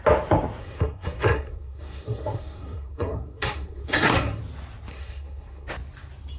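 A wooden board holding sharpening plates set down on a workbench and shifted into place with several quick wooden knocks. A louder clank with a short metallic ring follows as the metal bench vise is worked to clamp the board.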